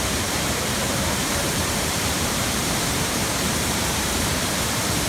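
Small waterfall cascading down a rock chute into a pool: a steady, even rush of falling water.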